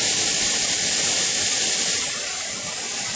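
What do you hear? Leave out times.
Hot air rework station blowing.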